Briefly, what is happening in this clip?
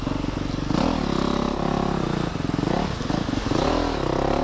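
2019 Honda CRF450RX's 450cc single-cylinder four-stroke engine under load on a trail ride, its pitch repeatedly rising and falling with the throttle.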